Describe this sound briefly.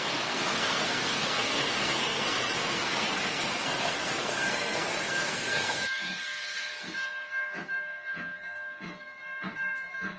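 A steam-hauled train of wooden carriages rolling past close by, a loud steady rushing noise.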